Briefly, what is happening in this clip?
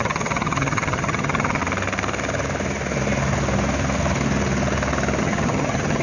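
Eurocopter AS350 B3 Esquilo helicopter coming in to land, its main rotor and single turboshaft engine running loud and steady, with a low rotor hum beneath the turbine noise.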